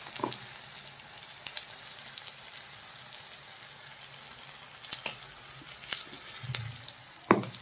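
Onion and ginger-garlic masala sizzling faintly in oil in a kadai, with a few taps and scrapes of a metal spatula against the pan, the loudest a little before the end.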